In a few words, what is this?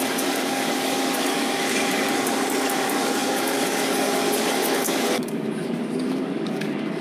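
car washing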